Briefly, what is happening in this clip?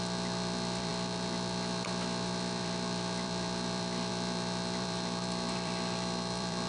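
Steady electrical hum made of several fixed tones, with a few isolated sharp clicks scattered through it.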